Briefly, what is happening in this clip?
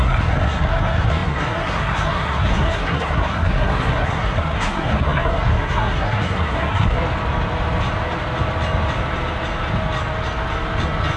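New Holland tractor's diesel engine running under load as it pulls a Maschio tillage implement through the soil: a steady low rumble with a constant whine over it.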